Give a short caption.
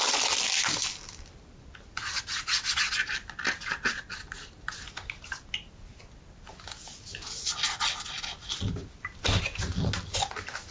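Cellophane wrap on a cardboard perfume box being torn and peeled off.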